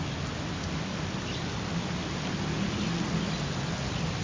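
Steady low rumble of city traffic, a constant background roar with no distinct events.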